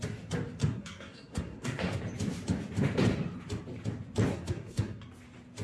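Kitchen knife chopping on a plastic cutting board: quick, irregular knocks about three a second, easing off near the end.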